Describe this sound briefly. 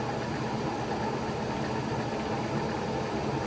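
Milling machine running a 6 mm end mill cutting a keyway in a metal plate: a steady machining hum with an even whine.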